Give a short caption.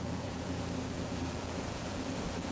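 Glass-bottom tour boat's engine running steadily under way, a low drone with water rushing past and wind buffeting the microphone.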